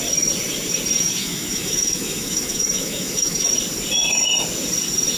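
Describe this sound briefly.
A steady high-pitched insect drone from crickets or cicadas.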